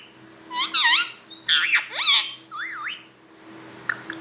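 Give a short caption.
Indian ringneck parakeet squawking.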